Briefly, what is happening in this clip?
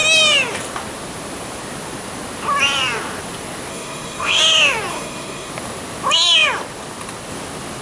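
Very young kitten mewing repeatedly.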